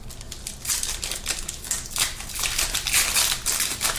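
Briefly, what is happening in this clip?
Trading cards and plastic sleeves being handled.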